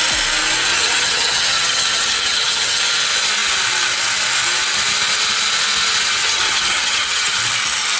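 Bosch corded electric drill with a hole saw, running steadily as it cuts into a hard plastic side-mirror housing.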